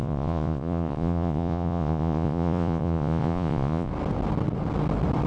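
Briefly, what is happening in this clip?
Kawasaki ZX-14R's inline-four engine running at highway speed under heavy wind rush on the microphone. The engine note rises slowly several times as the bike gains speed.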